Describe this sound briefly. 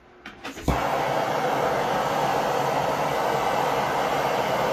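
Handheld gas torch on a yellow fuel cylinder being lit.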